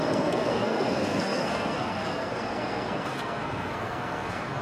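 A vehicle passing close by: a steady rumbling road noise that swells just before and slowly eases off.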